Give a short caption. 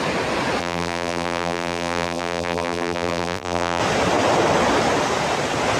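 Tall waterfall, about 150 m high, pouring onto rocks: a steady, even rush of falling water.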